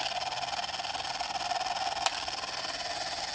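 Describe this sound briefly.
A few faint, sharp clicks and taps of plastic toy-robot arm parts being handled and fitted together, over a steady quiet hiss.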